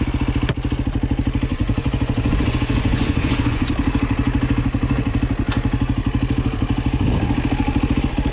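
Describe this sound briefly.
Beta RR 450 enduro dirt bike's single-cylinder four-stroke engine running while being ridden.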